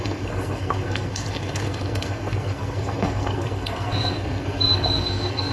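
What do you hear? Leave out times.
Chicken and potato curry bubbling at a simmer in a pan, with small popping crackles over a steady low hum, while coconut milk is poured in from a carton.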